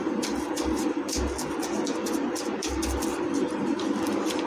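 Paper rustling and light tapping as hands press and smooth the paper backing of edible silver leaf onto a slab of barfi in an aluminium tray, with a few sharp clicks, two of them louder about a second in and near three seconds, over a steady low hum.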